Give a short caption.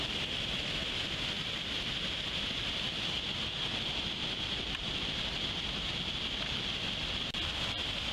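Storm-swollen stream in flood, brown water rushing and cascading over a stone drop in white foam: a loud, steady rush of water without a break.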